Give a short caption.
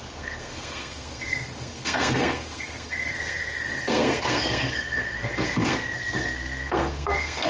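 Carbide burrs being handled around a glass mason jar and set down on a benchtop: a series of separate light clinks and knocks.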